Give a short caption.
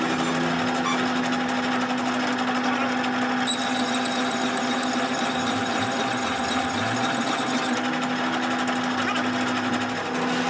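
Metal lathe running with a steady hum while a single-point tool cuts an internal thread in the bore of a heavy truck wheel hub.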